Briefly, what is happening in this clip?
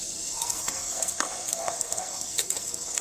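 Thick freezer frost being scraped and broken loose with a hand tool: repeated crunching and scratching with occasional squeaky scrapes, over a steady hiss.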